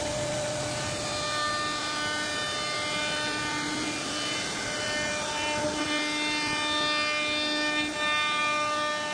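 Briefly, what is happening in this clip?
CNC router spindle whining at a steady pitch as its bit routes a profile into a wooden frame, over the rushing noise of the cut.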